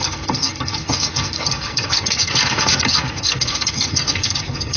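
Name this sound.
nut and bolt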